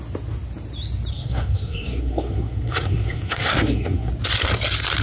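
Paper receipt crinkling as it is handled and unfolded, a run of short crackles in the second half. Faint bird chirps about a second in.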